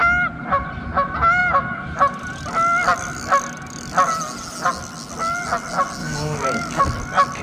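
Geese honking, a quick run of short calls at about two or three a second that overlap at times.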